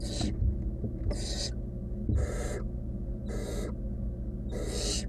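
Barn owl nestlings giving their hissing, snore-like begging calls, short and about one a second, five in all. A dull knock about halfway through is the loudest sound.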